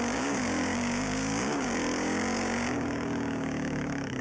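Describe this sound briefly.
Honda TRX700XX sport quad's single-cylinder four-stroke engine running on the trail under changing throttle, its pitch rising and falling.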